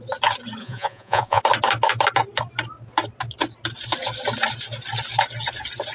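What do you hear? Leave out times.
Yogurt and cornflour batter being stirred briskly in a stainless steel bowl, the utensil clicking and scraping against the metal in quick, irregular strokes.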